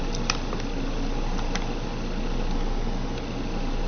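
Steady low hum and hiss of room noise, with a few faint clicks as a plastic face-turning octahedron puzzle is handled and turned over in the hands.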